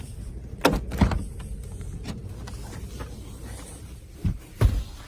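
A snow-covered car door being worked open after sticking, with two sharp knocks about half a second in, then two dull, deep thumps near the end.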